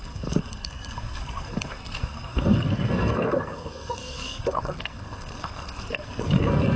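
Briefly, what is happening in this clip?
Scuba diver's regulator underwater.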